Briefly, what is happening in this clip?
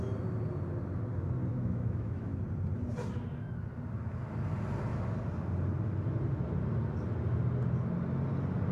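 Steady engine hum and tyre noise heard from inside a moving road vehicle, with faint clicks now and then.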